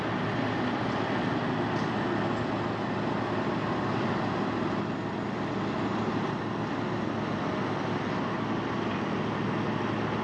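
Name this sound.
semi truck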